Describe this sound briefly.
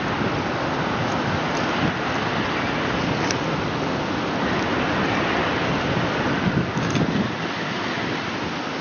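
Steady wind noise on the microphone over the low, even running of a diesel engine, with a few faint clicks.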